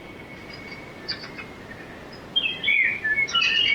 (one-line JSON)
{"title": "Lithuania, Sirutenai, forest, early spring", "date": "2011-04-02 17:40:00", "description": "forest in early spring", "latitude": "55.55", "longitude": "25.63", "altitude": "146", "timezone": "Europe/Vilnius"}